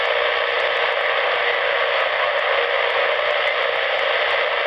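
Cobra 29XLR CB radio's speaker hissing with steady, loud static on an open channel, no voice coming through.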